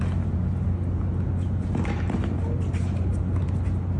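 Tennis ball being struck by rackets and bouncing on a hard court during a rally: a few sharp pops, two close together about two seconds in and another near the end, over a steady low hum.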